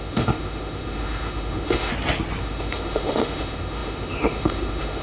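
A steady high-pitched insect drone, with a sharp knock about half a second in and a few fainter knocks and rustles after it.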